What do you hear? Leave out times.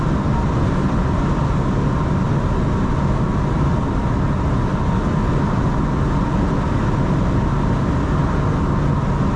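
BMW M4 Competition xDrive's twin-turbo inline-six driving on the road under steady tyre and wind noise.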